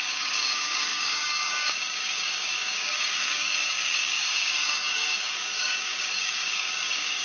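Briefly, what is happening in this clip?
Wood lathe spinning a wooden hammer-handle blank while a hand-held turning tool cuts it down to a round, a loud hissing, scraping cut.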